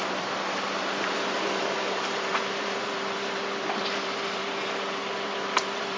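A steady hum with an even hiss, with a few short clicks, the sharpest about five and a half seconds in.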